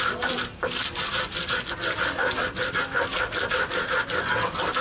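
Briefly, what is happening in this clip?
Garlic cloves and spices being ground on a flat stone grinding slab, a quick run of scraping and rubbing strokes of stone and hands on stone.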